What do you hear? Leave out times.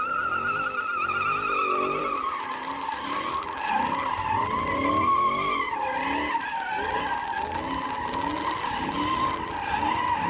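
Car tyres squealing without a break as cars spin donuts on pavement.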